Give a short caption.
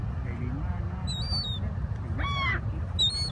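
Ring-billed gulls calling.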